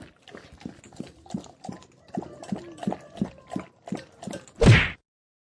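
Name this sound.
dog drinking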